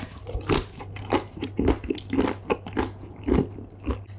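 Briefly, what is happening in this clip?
Close-up biting and chewing of chocolate-coated Snickers ice cream bars: rapid crunching and crackling of the chocolate shell, with louder bursts of crunching several times.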